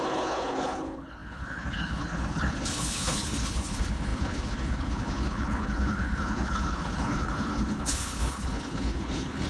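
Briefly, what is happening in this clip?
A diesel freight locomotive's air horn sounding the grade-crossing signal: a long blast, a short blast.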